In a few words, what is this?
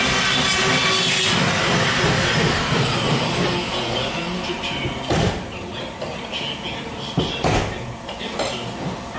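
hammer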